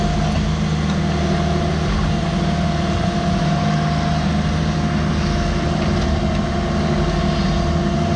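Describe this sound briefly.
Cat 305.5E mini excavator working while it digs: the diesel engine runs steadily under load with a hydraulic whine that rises and falls as the boom and bucket move.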